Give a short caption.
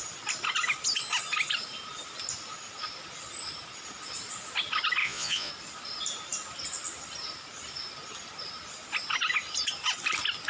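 Bulbuls calling.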